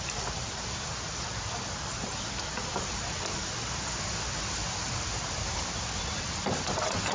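A clear Perspex sheet knocking and clattering against the wooden box of a Skinner moth trap as it is fitted into place: a quick run of sharp knocks about six and a half seconds in, after a few single clicks earlier on. A steady low rumble runs underneath.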